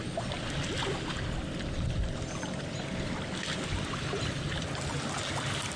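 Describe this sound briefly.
Water and wind noise around a small fishing boat.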